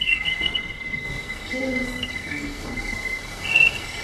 weichselstr, ohrenhoch - passage, by seiji morimoto
01.02.2009 15:45, recording based on a performance by artist seiji morimoto. installation at ohrenhoch, a gallery specialized in sound. people entering the room, talking, microphone close to a little speaker.
Berlin, Deutschland, 1 February 2009